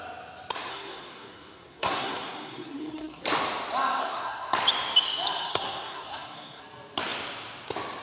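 Badminton rally: rackets strike the shuttlecock in a string of sharp smacks, roughly one every second or so, each ringing on in the hall. Short high squeaks of shoes on the court come between the hits.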